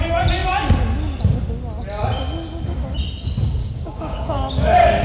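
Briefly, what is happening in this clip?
A basketball bouncing on the hardwood court of a large, echoing indoor sports hall during live play, with players calling out to each other over it.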